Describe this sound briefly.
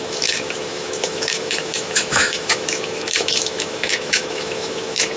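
Kittens suckling at their mother cat.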